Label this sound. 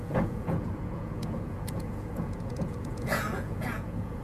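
train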